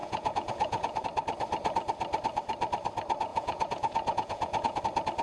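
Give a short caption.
Ride-on live steam Pacific locomotive on the move, a fast, steady clatter of its wheels and running gear on the miniature track.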